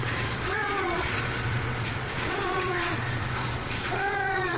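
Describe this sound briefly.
A seal-point long-haired cat meowing repeatedly.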